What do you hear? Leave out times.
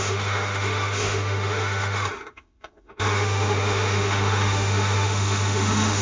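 Bench drill press running, its bit boring into plywood: a steady motor hum under the cutting noise.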